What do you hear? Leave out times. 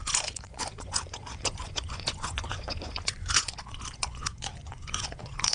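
Close-miked chewing and crunching of crisp, syrupy jalebi, with frequent sharp crackles and clicks over a steady low hum.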